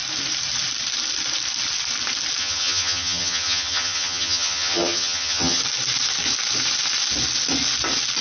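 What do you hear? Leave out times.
Chopped onions sizzling in hot oil in a kadhai, a steady crackling hiss as they begin to fry toward light brown.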